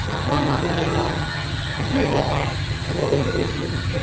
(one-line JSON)
{"title": "199縣道199號, Mudan Township, Pingtung County - At the corner of the junction", "date": "2018-04-02 18:56:00", "description": "At the corner of the junction, Insect noise, traffic sound, Frog croak, Beside the Aboriginal restaurant, Dog barking\nBinaural recordings, Sony PCM D100+ Soundman OKM II", "latitude": "22.18", "longitude": "120.85", "altitude": "281", "timezone": "Asia/Taipei"}